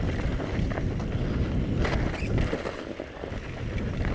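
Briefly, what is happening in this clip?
Mountain bike riding down a snowy forest trail: a steady rushing of tyres over snow and air past the microphone, with frequent knocks and rattles as the bike goes over bumps.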